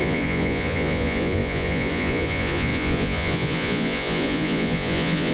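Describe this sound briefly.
Ride-on live steam miniature locomotive running along the track: a steady, busy mix of exhaust chuffing, wheels rattling on the rails and steam hiss.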